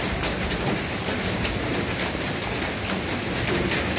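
Dogs and kittens eating dry food off a concrete floor: scattered faint crunches and clicks over a steady background hiss.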